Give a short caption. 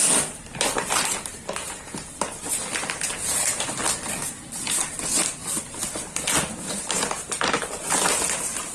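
Scissors cutting into a brown paper mailer.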